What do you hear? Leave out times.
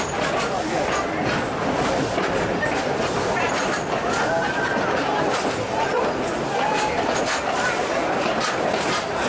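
A 3 ft 6 in narrow-gauge passenger train heard from on board: a steady running rumble with frequent clicks as the carriage wheels roll over the rail joints.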